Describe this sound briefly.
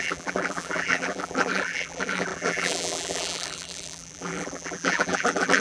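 Ducks quacking over and over.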